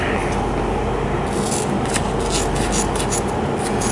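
Scissors cutting lengthwise through a strip of kinesiology tape: a run of faint, crisp snips, thickest through the middle of the stretch, over a steady room hiss.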